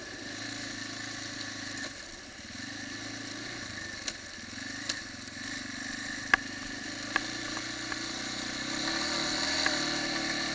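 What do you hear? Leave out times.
Quad bike (ATV) engine running under way, its pitch rising and falling with the throttle.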